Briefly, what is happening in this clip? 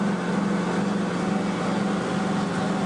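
Hughes 300 helicopter in flight, heard from inside the cabin: the steady drone of its four-cylinder piston engine and rotors, loud and unchanging.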